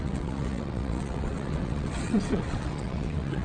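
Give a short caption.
Steady low rumble of store background noise with a faint hum, and faint voices briefly in the distance.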